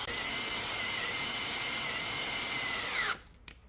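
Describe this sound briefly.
Power drill driving a self-drilling hex-head screw into a steel bar.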